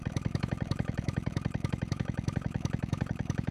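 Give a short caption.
1920s Jacobsen hit-and-miss engine, a small air-cooled single-cylinder, running steadily and firing in a rapid, even rhythm.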